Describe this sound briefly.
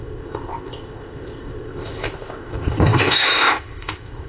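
Small mouth and handling noises of someone drinking from a bottle.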